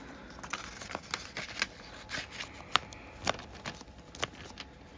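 A plastic DVD keep case and its paper insert being handled: irregular clicks, taps and light rustling, with the sharpest click about three seconds in.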